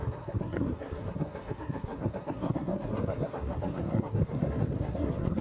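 Steam train running on the line, its wheels clattering over the rails in a dense, busy run of knocks.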